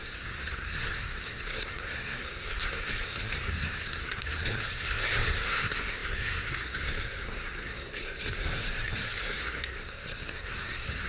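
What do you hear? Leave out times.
A kayak paddled through river rapids.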